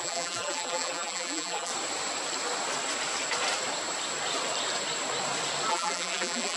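Steady outdoor ambience: an even hiss with a thin, constant high-pitched whine over it and a few faint clicks.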